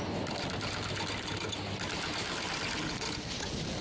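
Chairlift running, heard from a moving chair: a steady low rumble with rapid light clicking and rattling from the lift, and wind on the microphone.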